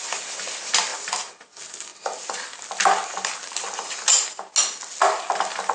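Thick ground urad dal batter being stirred and worked in a glass bowl to mix in freshly added semolina: irregular wet scrapes with sharper knocks against the glass, a handful standing out louder than the rest.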